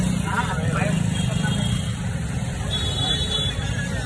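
Mahindra Thar SUV's engine running steadily while it sits stuck in a roadside drain and the driver tries to back it out, with people talking faintly in the background.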